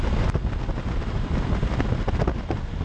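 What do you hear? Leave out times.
Steady wind rush over the microphone of a motorcycle riding at freeway speed, with the 2016 Honda CB500X's engine and tyre noise running underneath.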